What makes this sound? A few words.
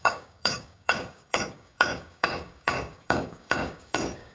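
hammer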